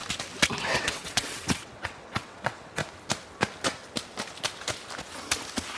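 Running footsteps of trail runners on a dirt track: sharp, even steps at about three a second.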